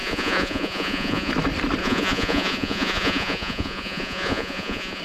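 Mountain bike riding down a dirt trail: steady tyre and wind noise with frequent small rattles and knocks of the bike over bumps.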